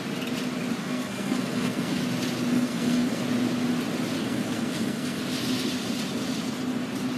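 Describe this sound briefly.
TasRail TR-class diesel locomotives hauling a container train past, the engine drone growing louder as they approach and pass.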